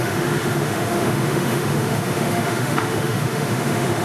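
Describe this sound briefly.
Masala curry gravy sizzling in a steel kadai over a gas burner.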